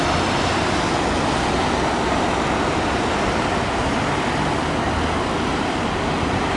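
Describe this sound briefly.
Steady engine rumble mixed with constant broad noise.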